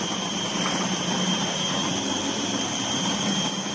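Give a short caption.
Electric food processor motor running steadily with a high whine, chopping onion into minced chicken.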